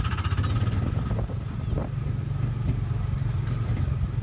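Small gasoline engine of a Tomorrowland Speedway ride car running steadily as the car drives along, a loud, low, even drone.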